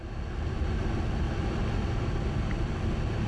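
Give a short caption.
Single-engine light aircraft's piston engine and propeller droning steadily, heard from inside the cabin, over a steady rush of air and a few small knocks.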